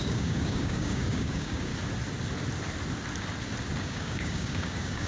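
Steady rain falling on wet pavement and birdcages, a dense even hiss with a heavy low rumble underneath.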